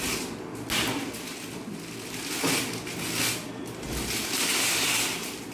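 Plastic carrier bags rustling and crinkling in bursts as packets of fireworks are handled and pulled out, with a sharp knock about half a second in and a smaller one a couple of seconds later.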